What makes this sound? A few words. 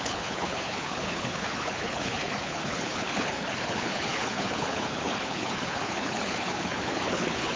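stream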